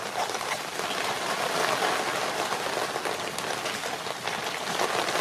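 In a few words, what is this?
animal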